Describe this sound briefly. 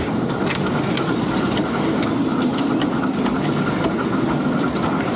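Miniature-railway train running along small-gauge track, heard from on board close to the wheels: a steady rumble with scattered sharp clicks as the wheels pass over the rail joints.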